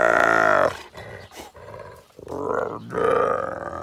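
Striped hyena calling: a long, loud, pitched call that wavers and ends about a second in, followed by a second call beginning around two and a half seconds in.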